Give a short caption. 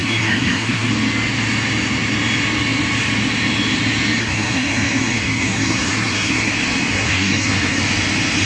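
Steady jet-turbine machinery noise on an airport apron.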